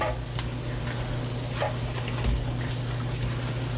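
Kitchen tap running into a plastic colander in a stainless steel sink while it is rinsed by hand: a steady hiss of falling and splashing water, with a few light knocks from the colander at the start and again about two seconds in.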